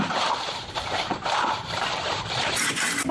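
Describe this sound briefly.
Hands and a trowel scraping and spreading sand across a floor, a run of short, irregular rough strokes.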